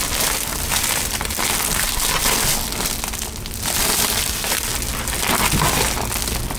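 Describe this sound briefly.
Plastic cling film crinkling and rustling irregularly as a soft dough is kneaded and pressed by hand inside a double layer of wrap.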